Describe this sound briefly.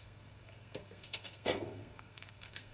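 Small clicks and taps of plastic spacers and a heat sink being handled against a sheet-metal case, coming in scattered groups.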